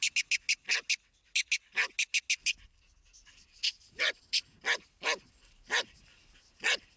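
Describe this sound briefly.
Laika hunting dog barking at a hole where a marten has gone to ground.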